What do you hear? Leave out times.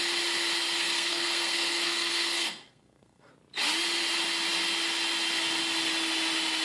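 Power drill spinning a 3/4-inch paddle (spade) bit down into a wooden stair bottom plate, boring a hole for an iron baluster.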